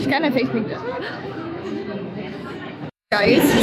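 Chatter of people's voices echoing in a large indoor hall. About three seconds in the sound cuts out briefly, then a voice speaks close to the microphone.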